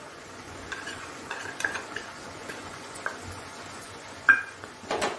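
Tomato curry simmering gently in a nonstick frying pan, with scattered light clicks and scrapes of a spoon and two louder metal clinks near the end as spice powders are spooned in.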